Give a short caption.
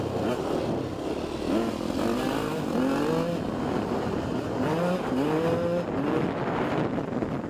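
125cc dirt bike engine revving hard and shifting up through the gears, its pitch climbing again and again.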